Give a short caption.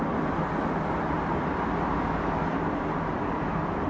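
Steady road noise of cars driving at cruising speed: tyres on asphalt and engines running, with no revving or sudden events.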